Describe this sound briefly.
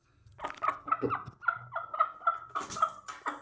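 Bangkok game chickens calling.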